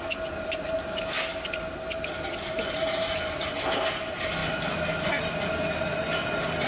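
A steady high mechanical whine over a low rumble, with scattered clicks and knocks; a louder knock comes about four seconds in.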